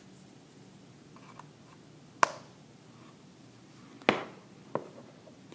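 Sharp plastic clicks and knocks as a Flir One thermal camera is handled and plugged onto a phone: two loud clicks about two seconds apart, then a softer one, over a low room hiss.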